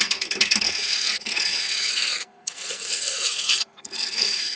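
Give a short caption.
A 1¼-inch spindle roughing gouge cutting into a sycamore blank spinning on a wood lathe, roughing it down to round.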